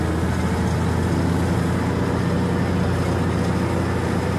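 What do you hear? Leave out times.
Tractor engine running steadily under load, heard from inside the cab, driving a tractor-mounted four-row cotton stalk shredder through the field: a loud, even low hum with a whirring rush over it and scattered light ticks.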